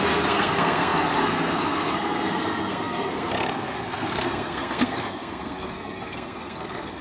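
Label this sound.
tractor engine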